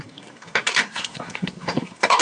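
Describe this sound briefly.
Bricklaying work.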